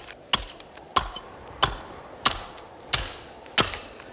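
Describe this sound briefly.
A carpenter's axe chopping a short upright piece of wood on a chopping stump.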